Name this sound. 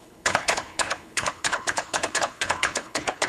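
mechanical keyboard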